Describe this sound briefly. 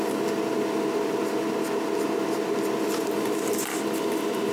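Ink pen drawing on paper: faint short scratches of the nib as hair lines are inked, over a steady low room hum.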